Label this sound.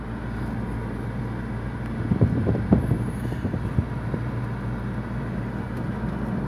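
car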